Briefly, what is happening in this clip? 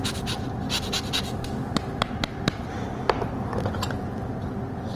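Lemon zested on a fine rasp grater.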